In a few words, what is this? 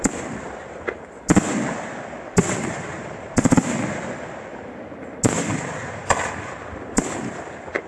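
fireworks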